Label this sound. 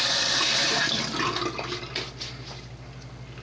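aerosol can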